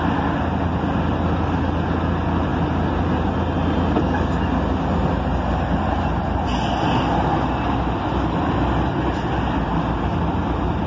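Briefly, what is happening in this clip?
Heavy truck's diesel engine running steadily, heard from inside the cab as the truck moves slowly or idles.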